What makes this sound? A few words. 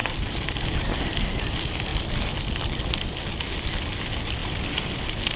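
bicycle tyres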